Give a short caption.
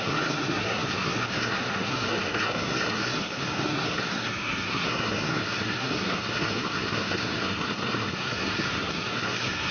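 Motorcycle riding at road speed, around 80 to 100 km/h.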